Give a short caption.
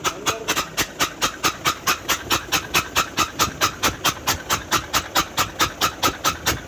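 Nissan FE6 six-cylinder diesel engine idling with its number-one injector removed.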